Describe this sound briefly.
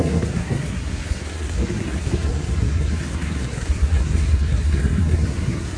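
Vintage tractor engine running, its level rising and falling unevenly.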